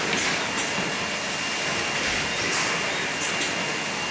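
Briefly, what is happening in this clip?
Mineral water bottling line machinery running steadily, with a constant high whine and repeated short hisses.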